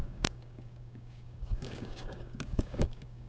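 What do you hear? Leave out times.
Plastic zip-top bag of broken brooches crinkling as it is picked up and moved.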